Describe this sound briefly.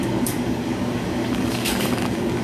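Steady low hum of scanning-electron-microscope and cleanroom air-handling equipment.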